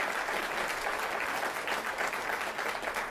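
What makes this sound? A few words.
applause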